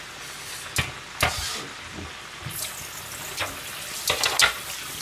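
Oil deep-frying with a steady sizzle, while a metal tray clatters against a stainless steel sink several times. From about halfway through, tap water runs into the sink.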